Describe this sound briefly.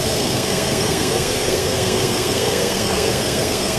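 Steady rushing noise of machinery and ventilation running in an equipment room, with a faint thin whine that drops out now and then.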